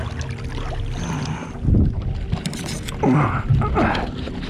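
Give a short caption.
Wind on the microphone and water moving against a small boat's hull.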